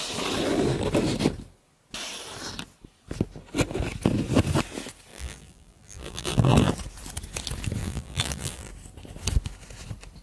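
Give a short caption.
Hard grey plastic miniature parts handled close to the microphone, a Necron Plasmancer kit being fitted together. Fingers rustle and scrape on the plastic.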